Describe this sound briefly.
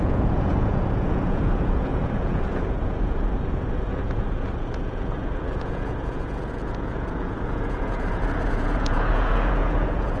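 Wind rushing over the microphone with road noise and a low engine rumble from a Forte 250-CKA motorcycle riding along at speed.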